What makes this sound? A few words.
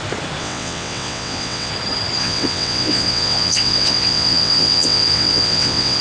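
insect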